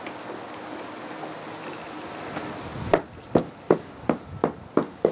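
A work boot stamping repeatedly on a smouldering tinder bundle on asphalt to put it out: sharp strikes, about three a second, starting about two and a half seconds in.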